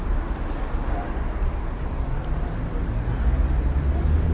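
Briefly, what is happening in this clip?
Continuous city street traffic rumble.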